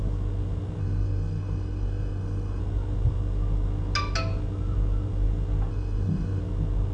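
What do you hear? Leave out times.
Steady low electrical hum.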